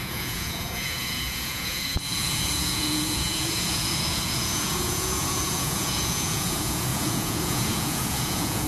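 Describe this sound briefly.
MTR M-Train subway car running through a tunnel, heard from inside the car.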